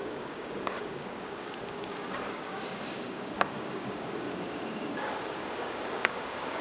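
Oil sizzling steadily in a deep fryer, with a few sharp clicks of a utensil against metal.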